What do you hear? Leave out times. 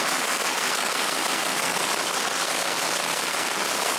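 Fiber laser engraving the steel head of a sledgehammer: a steady, dense crackling buzz as the pulsed beam ablates the metal.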